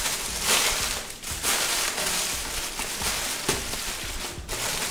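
Oil paper and banana leaf rustling and crinkling as a parcel around a lamb leg is folded and pressed tight. The rustling comes in irregular spells with short pauses.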